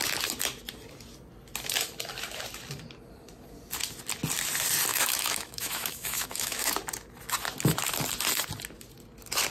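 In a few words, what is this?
card packs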